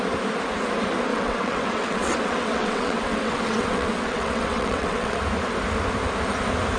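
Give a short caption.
Steady buzzing of a honeybee colony in an open hive, the bees just shaken in onto the frames.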